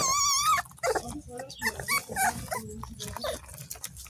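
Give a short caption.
Miniature schnauzer puppy whining in high, wavering cries.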